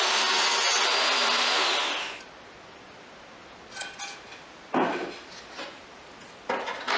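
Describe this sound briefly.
Table saw running through a rip cut in a pine board.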